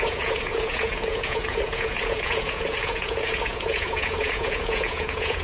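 Steady crowd and hall noise inside a domed ballpark: a continuous murmur and rustle of the sparse crowd over a constant low hum.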